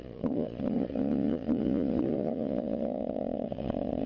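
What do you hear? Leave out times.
KTM SX 125 single-cylinder two-stroke motocross engine revving high.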